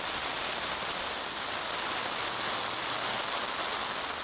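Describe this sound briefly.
Heavy rain pouring steadily onto a flooded road, with the low engine rumble of vehicles driving through the water underneath it.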